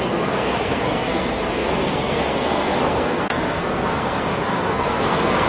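Steady rushing noise of a moving vehicle, even and without distinct tones.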